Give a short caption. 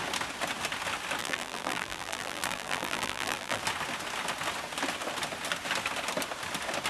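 Steady rain falling, with a dense patter of drops.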